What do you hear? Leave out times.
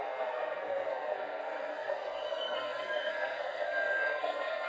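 Sound decoder in a large-scale model GP9 locomotive playing a diesel engine sound through its speaker as the loco runs. The engine note is steady, rising and falling in pitch a few times as it changes throttle.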